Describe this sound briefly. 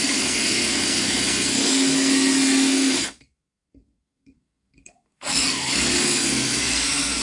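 Power drill drilling out a rivet in a die-cast metal toy truck cab.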